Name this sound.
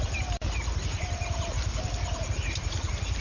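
animal call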